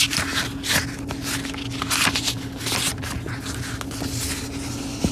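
Paper pages of a picture book being turned and handled: rustling with a few sharp crackles, the loudest a little past one and a half and two and a half seconds in, over a faint steady hum.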